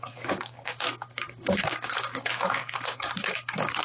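Thick plastic bag wrapping a speaker, crinkling and crackling as hands grip and shift it inside a wooden crate: a rapid, irregular run of crackles, sparse at first and dense from about halfway in.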